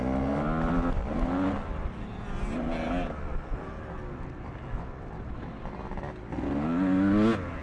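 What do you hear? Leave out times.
Motocross motorcycles racing around the track, their engines revving up and down again and again as they accelerate and shut off.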